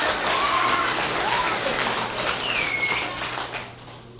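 Audience applauding, with a few cheers, dying away near the end.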